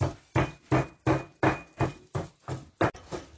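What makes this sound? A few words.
mortar and pestle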